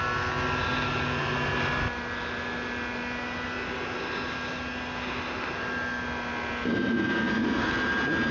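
Whine of a West Wings Orion E radio-controlled electric glider's motor and propeller in flight: a steady hum with several high tones. The sound shifts abruptly about two seconds in, then grows louder with added noise about six and a half seconds in.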